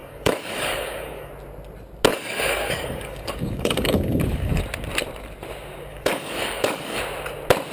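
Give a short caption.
Semi-automatic pistol fired in quick pairs, about twenty shots in several short strings separated by brief pauses.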